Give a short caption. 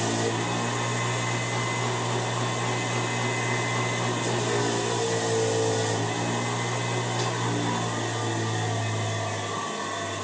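Electric wire wheel running steadily with a low motor hum, scrubbing rust off the head of a 4-pound hammer; a scratchy hiss swells and fades as the head is pressed to the wheel.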